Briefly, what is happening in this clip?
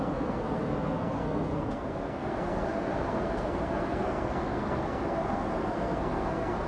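Steady cabin noise of a Boeing 777-300ER airliner, an even rush of engine and air noise.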